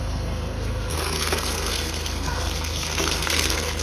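Thin stream of spring water falling from a spout into a stone basin, trickling and splashing steadily. From about a second in it is heard close up, brighter and more splashy.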